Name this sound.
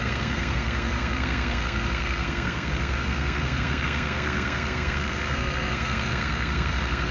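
paramotor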